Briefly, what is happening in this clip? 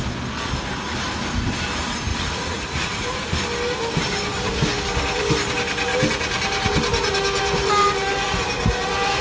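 Loaded freight wagons rolling past with wheels clicking over the rail joints, under a sustained, steady wheel squeal with several tones held together.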